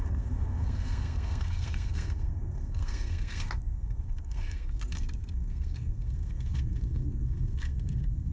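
Cast metal pieces and a ceramic shell mold handled in a bucket of sand: scattered metallic clinks and scrapes, with one sharp click about three and a half seconds in. A steady low rumble runs underneath.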